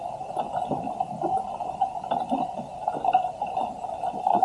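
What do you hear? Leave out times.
Muffled underwater sound picked up by a submerged Insta360 X3 camera: a steady dull rush with many scattered clicks and crackles.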